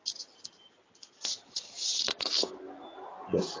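Short scratchy rustles and two sharp clicks close to a headset microphone, with a man's voice starting near the end.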